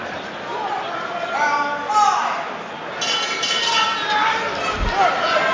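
Indistinct shouting voices in a large arena hall, with a dull thump about four and a half seconds in.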